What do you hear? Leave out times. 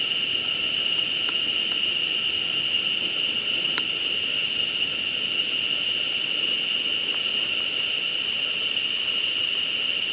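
Rainforest insect chorus.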